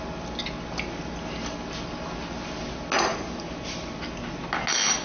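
Steel cutlery set down on a wooden cutting board: one clack from the steak knife about three seconds in, then two quick, ringing clinks from the fork near the end, over a low steady hum.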